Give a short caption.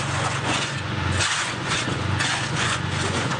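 Small gasoline engine of a portable concrete mixer running steadily, with a shovel scraping and scooping stiff, gravelly concrete mix in irregular strokes.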